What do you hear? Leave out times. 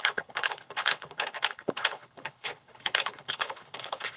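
Crescent wrench clicking and clinking against metal as locking nuts on a snowmobile tunnel rail are tightened by hand.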